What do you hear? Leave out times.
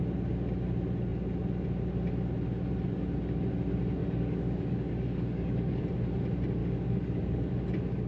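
International semi-truck's diesel engine running at a steady cruise with road noise, heard from inside the cab at highway speed.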